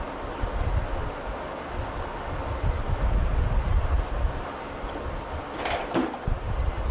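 Steady rushing noise with faint double beeps about once a second. About six seconds in, a loaded 130 kg barbell clanks as it is pulled from the floor and caught at the shoulders in a clean, the plates and bar rattling.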